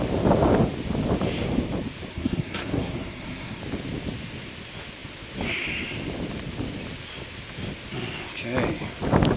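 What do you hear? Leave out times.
Wind buffeting the microphone in uneven gusts, with a few light clicks and knocks.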